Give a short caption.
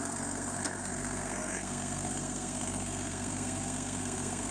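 Kubota compact tractor's diesel engine running at a steady speed as the tractor drives along.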